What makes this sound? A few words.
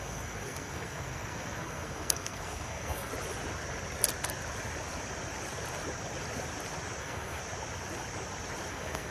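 creek water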